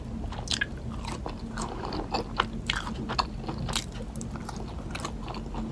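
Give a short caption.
A person chewing animal style fries (fries topped with melted cheese and sauce) close to the microphone: many small, irregular crunches and mouth clicks.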